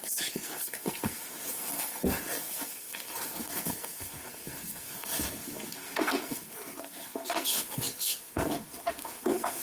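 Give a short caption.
Plastic model horses being handled and moved by hand, giving a scatter of light clicks, knocks and rubbing sounds, with soft whispering in places.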